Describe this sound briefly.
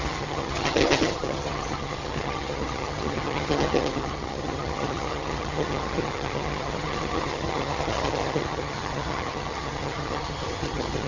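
A passenger train coach running along at speed, heard from on board: a steady rumble of wheels on rails.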